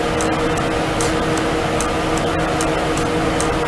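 Light, regular ticking, about two ticks a second, over a steady low hum.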